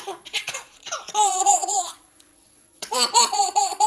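A baby laughing hard in two long high-pitched bouts, about a second in and again near the end, with shorter laughs at the start.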